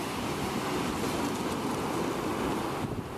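Ocean surf breaking and washing up a beach of rounded cobbles in a steady rush, with wind on the microphone.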